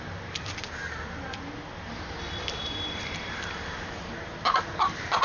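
A rooster clucking: about half a dozen short clucks in quick succession near the end, over faint room tone.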